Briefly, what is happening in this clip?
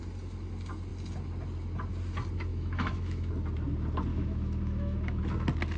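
JCB backhoe loader's diesel engine running steadily as its backhoe bucket digs into a bank of earth, with scattered cracks and thuds of soil, roots and branches breaking and falling.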